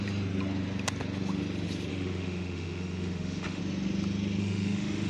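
A steady low engine-like drone with two sharp clicks, about a second in and again past the middle.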